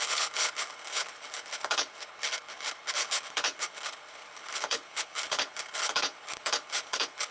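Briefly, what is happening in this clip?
A mallet striking a metal leather stamping tool, pressing a border pattern into tooling leather. Sharp single strikes at an uneven pace.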